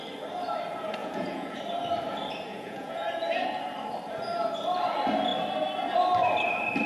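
No-sting dodgeballs smacking and bouncing on a hardwood gym floor now and then, over players' voices calling across the court in a gymnasium.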